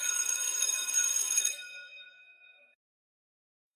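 A metallic bell ringing, a bright cluster of steady tones held for about two seconds, then dying away and cutting off abruptly about three seconds in.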